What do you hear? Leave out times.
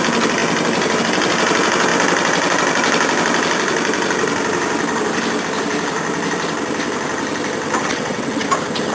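An engine running steadily with an even low hum, with a few light knocks now and then.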